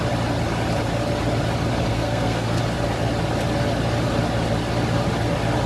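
Steady low hum with a fan-like hiss from a running kitchen appliance, unchanging throughout. The oil pouring into the pan makes no clear sound of its own.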